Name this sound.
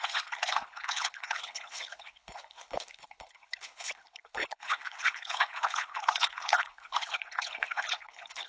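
dog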